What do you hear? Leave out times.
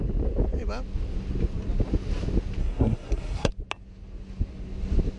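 Wind buffeting the camera microphone on a moving motor boat, over the steady hum of the boat's engine.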